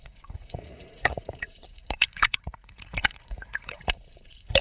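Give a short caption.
Muffled underwater sound through a camera housing.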